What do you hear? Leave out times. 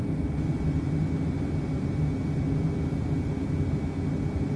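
Steady rush of a VW Sharan's cabin heater blower, heard from inside the car, with a low hum underneath and a faint high steady whine. It is blowing warm air from the D3WZ auxiliary heater onto a frosted windscreen to clear it.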